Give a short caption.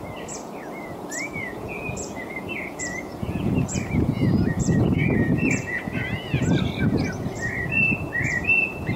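Small songbirds chirping and twittering in quick, overlapping calls.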